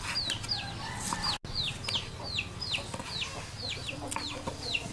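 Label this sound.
chicken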